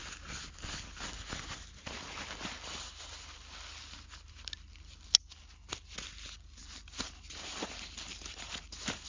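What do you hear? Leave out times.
Poncho fabric and its pouch rustling and scraping as they are handled.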